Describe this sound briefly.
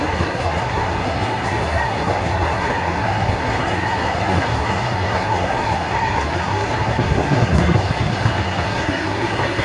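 A goods train's freight wagons rolling past on the rails: a steady rumble and rattle of wheels on track.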